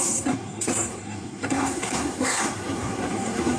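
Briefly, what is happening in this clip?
Electric rebar bending machine running with a steady hum while its turntable bends ribbed steel bars into stirrups, with many sharp metallic clanks of the bars knocking against the steel table and bending pins.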